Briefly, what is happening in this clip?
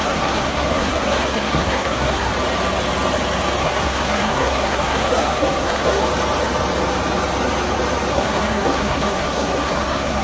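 A paddy thresher driven by a Mahindra 475 DI diesel tractor running steadily while threshing rice.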